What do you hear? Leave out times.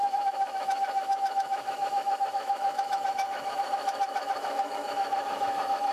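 Sherline mini metal lathe running under a light facing cut.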